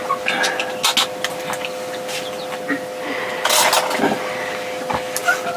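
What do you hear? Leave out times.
Metal spoon clinking against a small aluminium cooking pot.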